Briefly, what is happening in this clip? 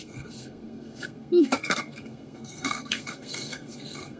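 Fingers scraping and picking rice from a stainless steel bowl: scattered light scrapes and clicks against the metal.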